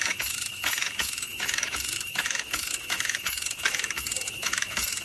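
Hand-operated chain hoist on a tripod frame clicking in quick, irregular runs as it lowers a giant pumpkin onto a pickup bed, with a steady high tone behind it.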